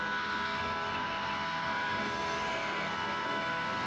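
Electric deep-drop fishing reel winding in line against a hooked fish: a steady motor whine with several held tones.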